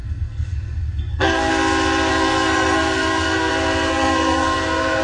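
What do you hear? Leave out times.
Multi-tone air horn of a CSX GE CW40-8 diesel locomotive leading an intermodal train.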